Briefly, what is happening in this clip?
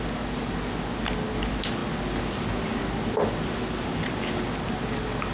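Small sharp clicks and taps of plastic makeup packaging being handled and opened: an eyeliner pen and a mascara tube. There are about half a dozen scattered clicks.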